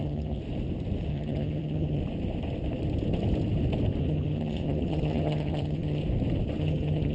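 Mountain bike riding fast down a dry dirt trail: steady tyre rumble over dirt and rocks with small knocks from the bike, under wind buffeting the helmet camera's microphone.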